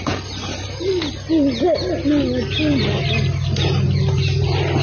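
A short-handled hoe knocking into dry, cloddy soil a few times while digging out an elephant foot yam. A run of short bird calls comes about one and a half to two and a half seconds in.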